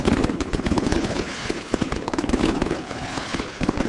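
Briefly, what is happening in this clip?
Fireworks and firecrackers going off continuously: a dense, unbroken crackle with frequent sharp bangs.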